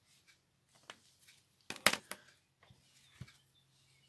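Small tools and objects being handled on a craft work table: scattered light clicks, a sharper cluster of clicks about two seconds in, and a single knock a little later.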